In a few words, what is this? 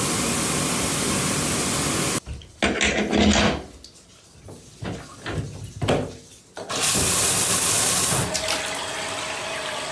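shower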